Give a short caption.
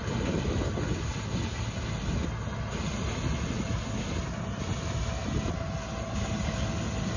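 Case IH 2388 Axial Flow combine harvester running under load, cutting and threshing oilseed rape, with a steady mechanical rumble.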